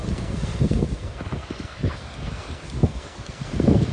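Wind buffeting the camera microphone in uneven low gusts, with walking footsteps on a tarmac lane.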